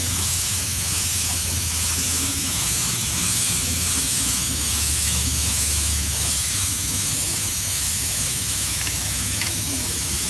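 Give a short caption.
Compressed-air paint spray gun hissing steadily as it sprays hyper chrome paint, with one momentary break late on.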